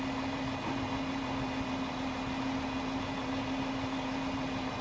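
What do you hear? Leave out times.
Heavy truck engine running steadily with a strong steady hum.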